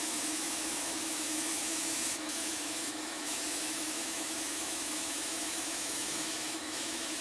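Paint spray gun fed by an air hose, spraying a coat of paint with a steady hiss and a steady low hum underneath. The spray breaks off briefly a few times between passes.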